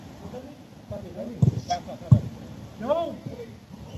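Two sharp thuds of a football being struck, about two-thirds of a second apart midway through, with players' distant shouts across the pitch.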